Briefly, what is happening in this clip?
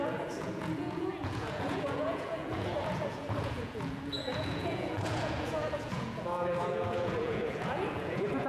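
Several people chatting at once in a large, echoing sports hall, with scattered knocks on the hard floor.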